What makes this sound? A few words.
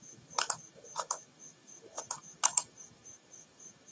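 computer mouse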